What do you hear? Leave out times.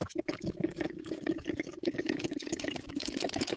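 Plastic power-steering fluid reservoir on a Mercedes M272 engine being worked loose, with a few sharp clicks and knocks.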